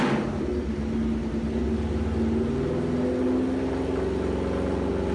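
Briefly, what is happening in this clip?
Aprilia RSV4 R's V4 engine through an SC Project exhaust, run hard on a rear-wheel dyno. The revs repeatedly climb and drop back as it shifts.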